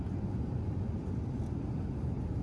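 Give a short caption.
Steady cabin noise of an Airbus A380-800 in flight: a constant low rush of engines and airflow.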